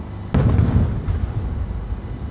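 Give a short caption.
Aerial firework shells going off one at a time.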